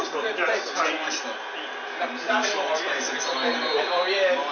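Room chatter from a group of men, then near the end the sound cuts out and is replaced by a single loud, steady, high-pitched beep lasting about half a second: an edited-in censor bleep covering a word.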